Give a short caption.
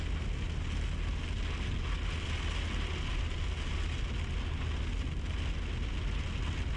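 Heavy rain hitting the windshield of a moving vehicle, heard from inside the cabin, over a steady low rumble of road and engine.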